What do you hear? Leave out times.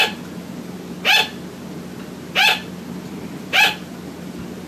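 Sugar glider barking.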